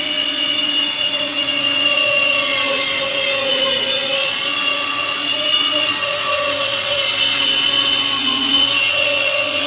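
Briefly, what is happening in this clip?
A steady motor noise runs first.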